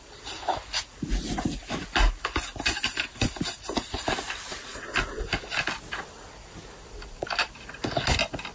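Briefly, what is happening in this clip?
Plastic DVD case being handled, with a few sharp clicks as it is opened and shut.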